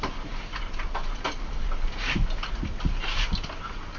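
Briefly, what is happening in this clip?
Irregular light clicks and knocks of scuba gear being handled, over a low steady rumble.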